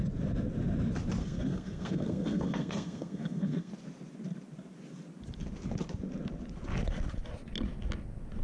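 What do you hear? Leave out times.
Rustling and scuffling on tatami, with scattered clicks and knocks, as a kitten pounces on a cat-teaser toy, mixed with rumbling from a handheld phone being moved about.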